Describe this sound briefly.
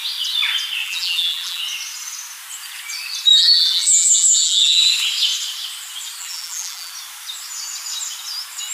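Birds chirping faintly in the background.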